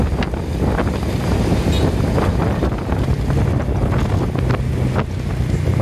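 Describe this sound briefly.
Wind buffeting the microphone of a rider on the move, over the steady low hum of a motorcycle engine and tyre noise on the road.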